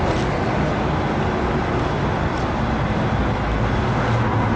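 Steady rumble of road traffic from the surrounding highway flyovers, heard outdoors through a phone microphone.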